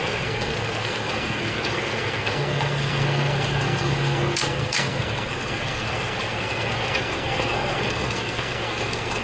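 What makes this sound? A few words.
background noise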